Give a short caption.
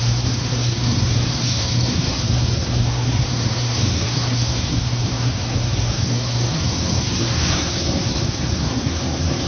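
Gravity-feed air spray gun hissing steadily as it sprays paint onto a car body, over a steady low hum.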